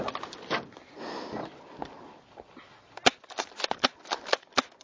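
Paintball markers fired at close range: a quick string of sharp pops, about five a second, through the second half, after some rustling and scattered clicks near the start.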